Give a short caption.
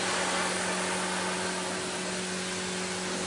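Pressure washer running steadily: a constant motor hum under the loud hiss of the high-pressure water jet blasting caked mud off a car's body panels.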